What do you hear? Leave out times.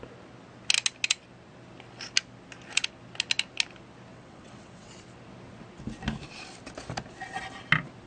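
Scattered small clicks and taps as a screw is backed out with a screwdriver and the parts of a homemade ratchet wrench are handled.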